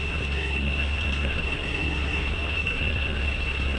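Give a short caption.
Align T-Rex 550 electric RC helicopter heard from a camera mounted on it in flight: a loud, steady high-pitched whine from the motor and drivetrain over the rumble of the spinning rotor, held at a constant head speed.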